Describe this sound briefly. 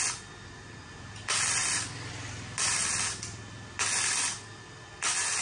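Kobe MIG welder welding a stainless steel bar in short bursts of arc.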